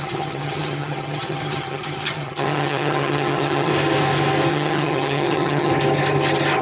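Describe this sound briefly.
Shielded metal arc (stick) welding with a 1/8-inch Eagle 606 hardfacing electrode at about 120 amps: the arc crackles and sizzles steadily over a low hum.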